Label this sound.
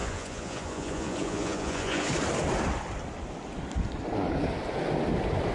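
surf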